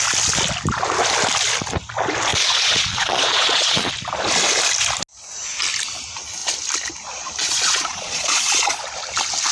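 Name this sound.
footsteps in water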